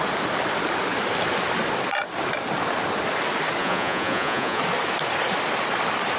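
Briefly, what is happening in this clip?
Shallow mountain stream running over rocks, a steady rush of water. Now and then come knocks, splashes and rubbing from corn being washed and handled at the water's edge.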